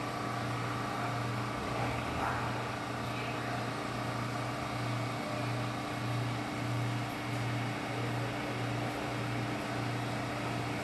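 New York City subway train standing in the station with its doors open, its onboard equipment giving a steady hum with a low note that swells and fades in a regular pulse, roughly twice a second.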